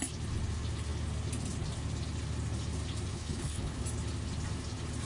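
Short, soft crackly rustles of raw chicken pieces being dredged in flour and breadcrumbs with gloved hands, a few scattered ones, over a steady low hum.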